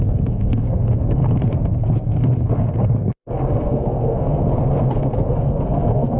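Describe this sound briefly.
Steady wind rumble on the microphone of a camera mounted on a mountain bike riding fast along a dirt trail, with frequent small rattles and knocks from the bike going over the ground.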